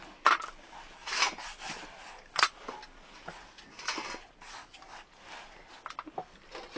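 Fingers mixing rice on a steel plate, scraping and tapping against the metal in a series of short, scattered clicks and scrapes.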